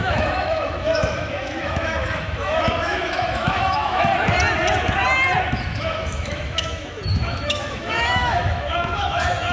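Basketball game sounds: the ball bouncing on a hardwood court among the chatter of voices, with short sneaker squeaks now and then, echoing in a large gym.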